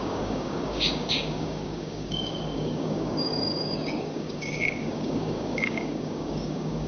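Sparse, faint chime tones: short high pings at several different pitches, scattered one after another over a steady low hiss, with a couple of brief tinkling clicks about half a second in.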